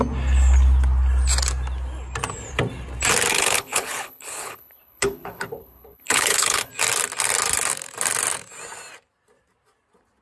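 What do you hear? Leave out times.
Cordless power driver running in short bursts, spinning nuts off the cylinder-head shroud of a Wisconsin engine, with metal clinks between bursts.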